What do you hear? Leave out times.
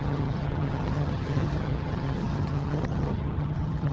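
Wind buffeting the microphone: a steady, loud low rumble with a hiss above it.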